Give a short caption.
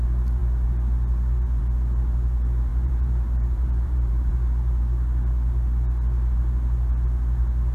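Steady low hum and rumble with a lighter hiss above it and no other events: the recording's constant background noise while no one speaks.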